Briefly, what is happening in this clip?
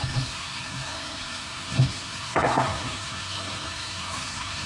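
Zucchini, onions and sausage sizzling in a frying pan while being stirred, with a utensil knocking against the pan several times.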